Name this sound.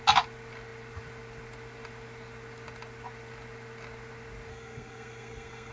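hum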